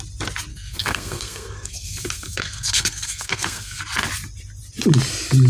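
Pages of a worn paperback book being riffled and turned by hand: a run of crisp papery rustles and flicks. Near the end a person's voice makes two short murmurs, the loudest sounds here.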